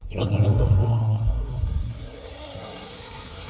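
A lion roaring, deep and loud for about two seconds and then fading. Two quick chirps come at the start, and a short bird call comes near the end.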